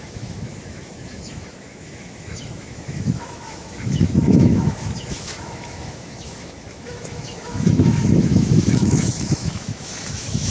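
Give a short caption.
Mallard ducks calling faintly over quiet outdoor ambience.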